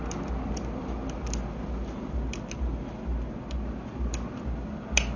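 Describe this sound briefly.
Light, irregular metallic clicks and scrapes of a lock pick and tension wrench working the pins of a tiny Belwith rotary phone lock held in hand.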